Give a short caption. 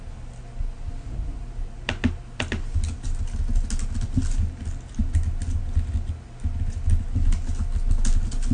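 Typing on a computer keyboard: irregular key clicks and taps.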